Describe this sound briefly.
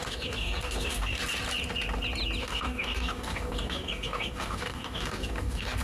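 A flock of three-week-old chicks peeping and cheeping as they feed, with many quick taps of beaks pecking grain in a plastic feed tray.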